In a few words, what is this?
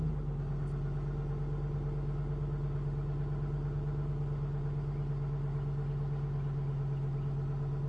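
truck engine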